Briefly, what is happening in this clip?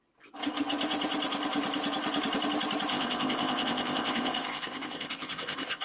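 Electric sewing machine stitching a seam.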